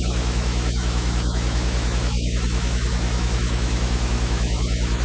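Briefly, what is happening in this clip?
Steady electrical hum at about 50 Hz and its overtones under a constant hiss. This is the noise floor of the recording itself, and no other sound stands out from it.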